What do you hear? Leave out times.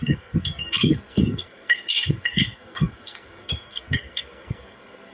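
Metal fork clinking and scraping on a ceramic plate as the last of the instant noodles are scooped up, with chewing between the clinks.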